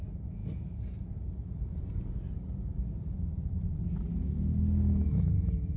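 Car engine and road rumble heard from inside the cabin while driving, swelling louder for about a second around four to five seconds in.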